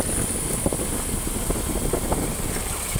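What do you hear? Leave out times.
Riding a motorcycle over a rough gravel road: wind buffets the microphone, and the bike rumbles and rattles over the stones with steady jolts.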